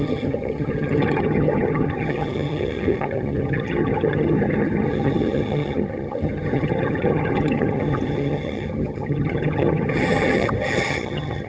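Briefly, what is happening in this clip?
Scuba regulator breathing heard underwater.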